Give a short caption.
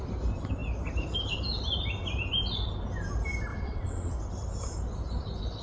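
Birds singing.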